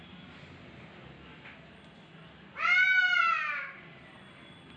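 A cat meowing once: a single drawn-out cry a little over a second long, its pitch rising slightly and then falling, about two and a half seconds in.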